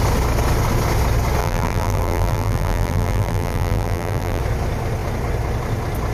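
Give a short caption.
MAN F2000 truck's diesel engine idling steadily.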